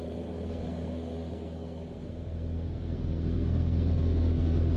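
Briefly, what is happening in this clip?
Steady drone of a Van's RV light aircraft's piston engine and propeller in flight, heard from a camera mounted on the aircraft.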